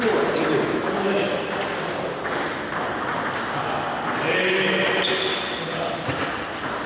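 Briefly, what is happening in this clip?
Table tennis ball being hit back and forth in rallies: repeated sharp clicks of the ball on rubber-faced paddles and the tabletop, echoing in a large hall.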